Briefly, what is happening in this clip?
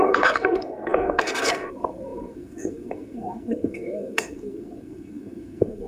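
Metal spatula scraping and clinking against a metal kadai while stirring chicken gravy.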